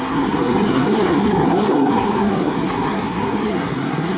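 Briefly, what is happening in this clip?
Outdoor background noise of indistinct voices mixed with a steady hum of motor traffic.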